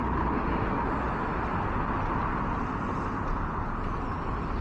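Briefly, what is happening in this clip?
Town-centre road traffic.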